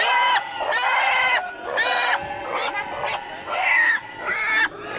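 Pig squealing over and over, loud pitched squeals about one a second.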